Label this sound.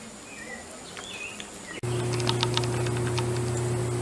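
animal chirps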